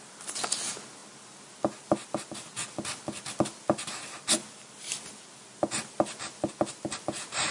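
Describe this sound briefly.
Wooden pencil writing on paper close to the microphone: runs of short scratching strokes and light taps, in several bursts with brief pauses between them.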